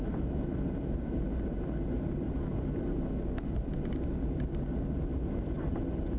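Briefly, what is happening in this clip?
Cabin noise of a Boeing 737-700 taxiing, its CFM56-7 turbofan engines running steadily: a constant loud rumble with a low hum and no spool-up.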